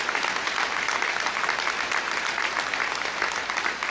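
A large crowd applauding, many hands clapping at once at a steady level.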